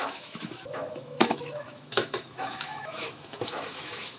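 Plastic bubble-wrap packaging crinkling and rustling as a mailer is torn open and a cardboard box is pulled out, with a couple of sharp cardboard knocks.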